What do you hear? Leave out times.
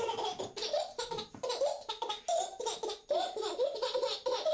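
A toddler laughing in a long run of high-pitched giggles, set off by being tickled.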